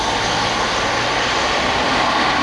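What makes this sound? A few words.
vehicle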